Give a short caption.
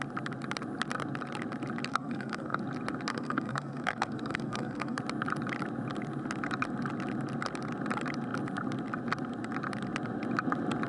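Rain striking an action camera's sealed waterproof housing, heard muffled through the case: a dense, steady patter of drop impacts over a continuous rush.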